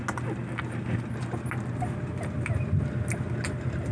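Newborn puppies stirring in a plastic-slatted whelping crate: scattered soft clicks and ticks at an irregular pace, with a faint short squeak about two seconds in.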